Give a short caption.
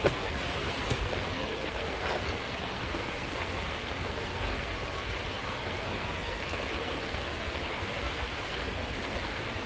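Shallow creek water running steadily, with a few brief small splashes from a dog wading and swimming in it.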